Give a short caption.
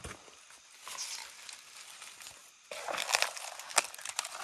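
Footsteps crunching and rustling through dry bamboo leaves and twigs on a stony forest floor.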